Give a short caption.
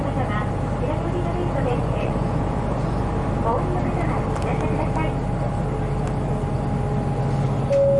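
Cabin sound of a 1996 Hino Blue Ribbon KC-RU1JJCA city bus on the move: a steady engine drone with road and running noise.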